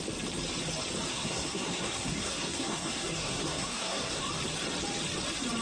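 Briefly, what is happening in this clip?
White snapper frying in hot oil in a cast-iron skillet: a steady sizzle.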